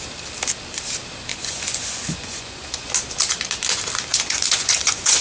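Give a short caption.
Foil wrapper of a Pokémon card booster pack crinkling and tearing as it is opened, in irregular bursts of sharp crackles.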